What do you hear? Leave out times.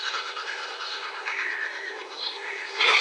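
Common goldeneyes flying over: the rapid, pulsing whistle of their wing feathers.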